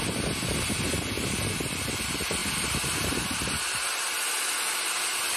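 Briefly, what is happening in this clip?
Electric drill running steadily as its bit bores into a wooden golok handle blank, a steady motor whine with a held tone.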